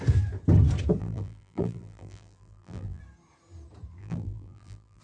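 A wooden plank knocking and bumping against the wooden hull of a motor banca as it is shifted into place along the side. There are several dull wooden knocks, the loudest about a second in, with fainter ones after.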